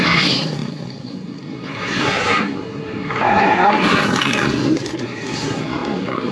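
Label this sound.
motorcycle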